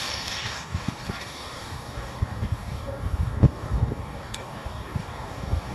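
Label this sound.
RC car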